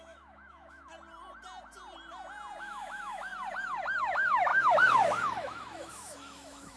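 Emergency-vehicle siren in a fast yelp, its pitch sweeping up and down three to four times a second. It grows louder to a peak about four and a half seconds in, then fades away.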